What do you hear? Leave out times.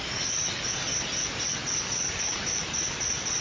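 An insect calling.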